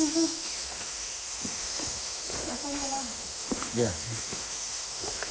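Low voices and laughter over a steady high hiss.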